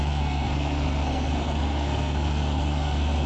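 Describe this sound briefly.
Heavy diesel engine of a rail utility vehicle (UTV) running steadily with a deep, even hum.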